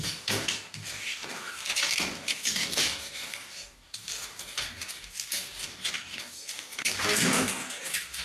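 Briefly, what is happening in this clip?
Irregular scraping and small hard clinks of a hand tool against ceramic wall tiles as they are cleaned before grouting.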